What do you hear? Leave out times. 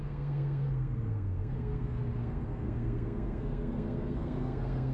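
A race car's engine heard from inside its stripped cabin, pulling hard under full throttle with its note climbing.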